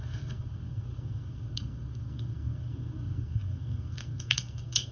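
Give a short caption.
Snow crab leg shell being cracked and pried apart by hand: a few small isolated cracks.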